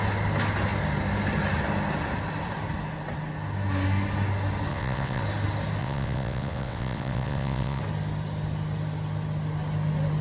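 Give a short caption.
Demolition excavator's diesel engine running steadily, its pitch shifting in small steps.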